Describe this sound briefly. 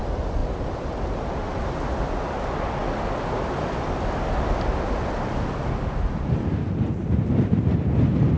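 Wind blowing steadily, swelling and easing in slow gusts.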